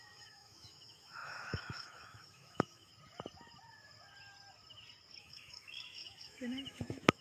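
Rural outdoor ambience: insects trilling steadily in a high pulsing tone, a rooster crowing once about one and a half seconds in, and several sharp clicks.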